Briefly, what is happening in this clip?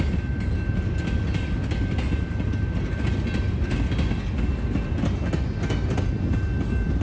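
Freight train rolling past: the two trailing SW1500 switcher locomotives go by.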